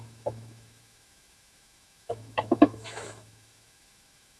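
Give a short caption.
Hard objects clacking and knocking on a plywood worktop as a metal runner and small parts are set down and pressed into place, in four short clusters of clicks with quiet gaps between.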